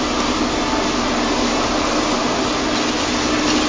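Forge running: a steady roar with an even low hum.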